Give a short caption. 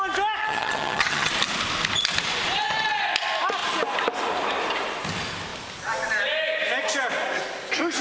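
Ball hockey play on a hardwood gym floor: sticks clacking and the ball knocking on the floor, with players shouting to each other in the echoing hall.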